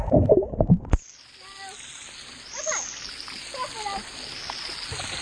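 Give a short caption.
Pool water heard through a waterproofed action camera.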